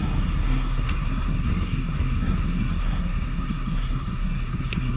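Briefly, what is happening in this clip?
Buell motorcycle engine running on the road, heard from the rider's seat.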